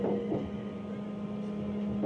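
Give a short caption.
Running sound of a Class 350 Desiro electric multiple unit heard from the cab.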